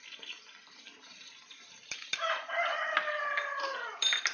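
A rooster crowing once: one long call of about two seconds that falls in pitch at its end, preceded by a couple of faint clicks.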